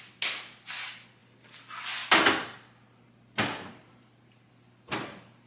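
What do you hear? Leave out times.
Irregular knocks and clunks of bottles and containers being set on the shelves and door bins of an open refrigerator, about seven in all.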